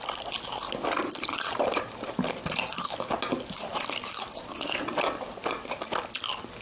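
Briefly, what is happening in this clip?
Close-miked biting and chewing of Krispy Kreme doughnuts: a dense run of small mouth clicks and smacks.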